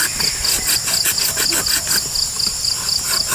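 An insect chirping in a steady, even pulse, about four chirps a second, with small irregular clicks and scrapes of a utility knife cutting corrugated cardboard.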